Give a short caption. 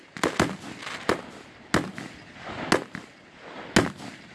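Aerial fireworks bursting in rapid, overlapping bangs with crackling.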